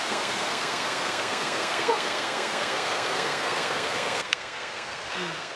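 Rushing water of a rocky mountain stream, a steady dense rush, with a short sharp sound about one and a half seconds in. About four seconds in it drops abruptly to a quieter, duller rush.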